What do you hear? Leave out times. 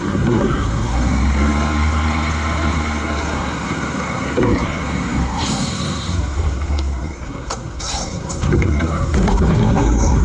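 Natural-gas front-loader garbage truck revving its engine to drive the hydraulics as the forks lift the carry can over the cab and lower it again. The engine pitch rises, holds and falls several times.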